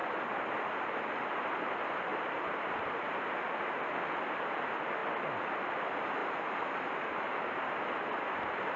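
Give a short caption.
Whitewater rapids of a mountain stream rushing over boulders: a steady, unbroken wash of water noise.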